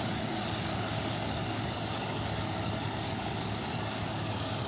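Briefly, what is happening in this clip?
Combine harvester running steadily while harvesting paddy rice: a continuous engine drone with whining tones from the threshing machinery that waver slightly.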